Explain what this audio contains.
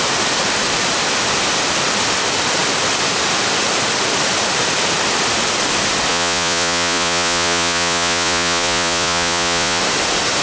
Soundscapes > Nature
Waterfall on International Falls trail
Slightly downstream and facing the largest drop on a series of waterfalls along the International Falls trail near the White Pass summit at the Canada-US border. Recorded on a Zoom H2n in 90-degree stereo mode.
alaska, field-recording, hiking-trail, international-falls, river, skagway, south-klondike-highway, water, waterfall, white-pass-summit